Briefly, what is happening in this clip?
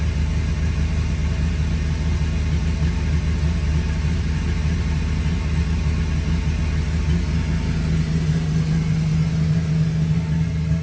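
Willys flatfender Jeep engine idling steadily, a constant low running note that stays even in pitch. The owner has judged that it sounds okay.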